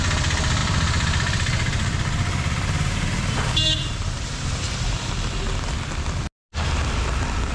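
Road traffic on a rain-wet street: engines running with a steady low hum and the hiss of tyres on wet tarmac, with a short horn toot about four seconds in. The sound cuts out for a moment about two-thirds through.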